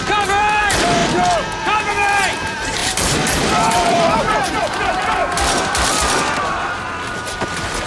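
Rifle gunfire in a firefight: many shots in rapid, irregular volleys, going on without a break, with men shouting over it.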